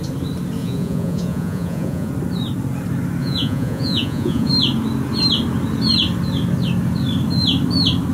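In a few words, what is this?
bird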